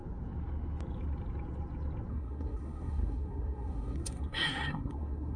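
Car engine idling with the air conditioning on, heard from inside the cabin as a steady low rumble. A short glitchy crackle opens it, and a brief hiss comes about four and a half seconds in.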